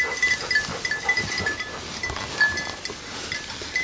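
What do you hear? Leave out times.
A bell on a German shorthaired pointer's collar jingling irregularly in a thin two-note ring as the dog searches through dense cover, over the crackle and rustle of dry brush being pushed through. The bell keeps ringing, a sign the dog is on the move rather than on point.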